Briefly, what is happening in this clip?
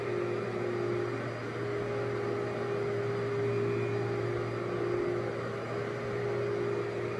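Commercial upright vacuum cleaner running steadily on carpet, its motor giving a constant drone with a steady pitch.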